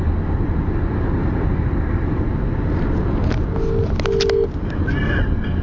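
Low, steady rumble inside a car. About three and a half seconds in, a British telephone ringing tone sounds once as a double 'ring-ring', meaning the outgoing call is ringing and not yet answered, with a few light clicks around it.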